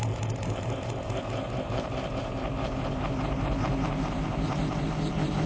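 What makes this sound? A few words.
drone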